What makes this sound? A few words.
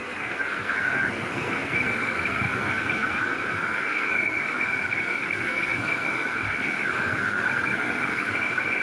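ocean waves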